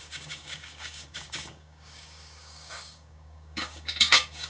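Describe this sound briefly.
Handling noise from small hard objects on a workbench.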